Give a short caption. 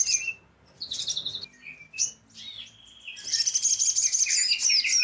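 Caged sunbird singing: about ten bursts of high, rapid, buzzy twittering trills, several ending in a falling sweep.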